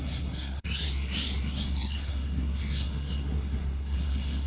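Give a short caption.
Small birds chirping in quick rising and falling notes over a steady low hum.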